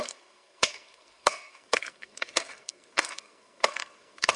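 Batoning: a wooden baton striking the spine of a TOPS Tom Brown Tracker knife to drive it down through a small log. There are about eight sharp knocks at a steady pace, roughly one every two-thirds of a second, as the thick blade wedges the wood apart.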